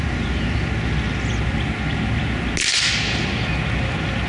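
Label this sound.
gunshot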